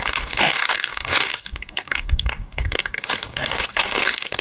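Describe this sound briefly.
Clear plastic packaging bag crinkling irregularly in the hands as a slow-rising squishy toy is squeezed and turned inside it.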